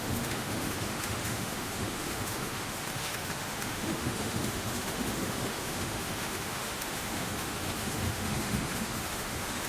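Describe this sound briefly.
Steady heavy rain falling and splashing on wet pavement, a dense, even hiss. A low rumble swells up briefly several times.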